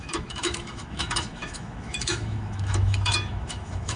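Sharp metallic clicks and taps, about five spread over a few seconds, as a new brake hardware clip is worked by hand into a rear brake caliper bracket and does not seat easily.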